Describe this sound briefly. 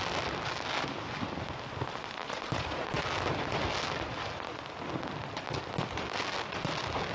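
Scarsella aerial fireworks display.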